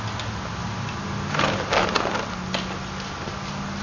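Colour guard flag swung through the air, its fabric giving a whoosh about one and a half seconds in, with a few light clicks over a steady low hum.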